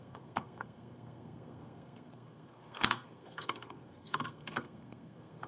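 Small clicks and taps of a CPU being set into a motherboard socket and the socket's metal retention plate being handled: a few faint ticks in the first second, then a cluster of sharper clicks about three to five seconds in.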